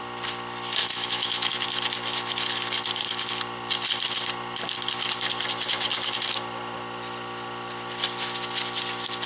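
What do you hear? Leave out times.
A paper wipe scrubbed over a printed circuit board in three bouts of scratchy rubbing, cleaning the board where a chip has just been desoldered. A few sharp knocks.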